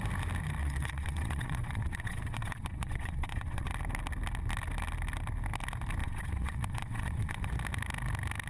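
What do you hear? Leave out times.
ATV engine running steadily as the four-wheeler is ridden along a dirt trail, loud and close to the microphone.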